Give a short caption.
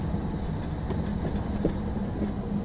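A vehicle running steadily, engine and road rumble with a low hum and scattered small knocks.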